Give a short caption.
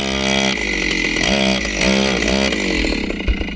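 Stihl 064 Magnum two-stroke chainsaw sawing into redwood at full throttle, its pitch dipping again and again as the chain loads up in the wood.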